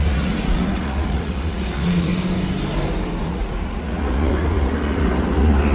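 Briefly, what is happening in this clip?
Street traffic.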